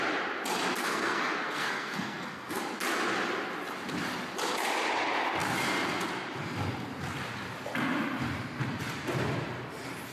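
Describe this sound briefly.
Squash rally.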